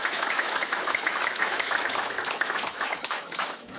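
A group of seated students applauding, dense clapping that thins out and fades near the end.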